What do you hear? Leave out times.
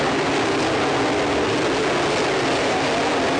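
A field of IMCA Dirt Modified race cars with V8 engines running at racing speed on a dirt oval. The engine noise is steady and dense, its pitch wavering up and down as the cars go through the turns.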